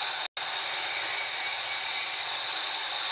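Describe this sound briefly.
Horizontal band sawmill running, its blade cutting lengthwise through a log with a steady, loud sawing noise.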